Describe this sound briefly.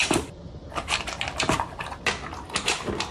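A bully-breed dog eating kibble from a plastic slow-feeder bowl: quick, irregular crunching and clicking of food against the bowl.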